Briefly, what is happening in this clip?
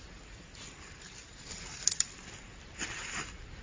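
Dry twigs and pine-needle litter crackling and snapping as sticks are picked up and stepped on, with soft crunching footsteps.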